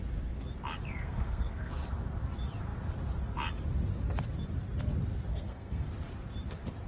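Open-grassland wildlife ambience: a short, high double chirp repeats about twice a second over a steady low rumble of wind. A couple of brief falling calls come about half a second in and again nearer the middle.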